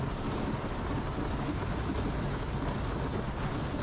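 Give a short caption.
Wooden roller coaster train running at speed over its wooden track: a steady, loud rumble and clatter of the wheels.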